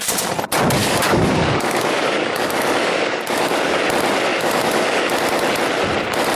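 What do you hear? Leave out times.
Gunfire.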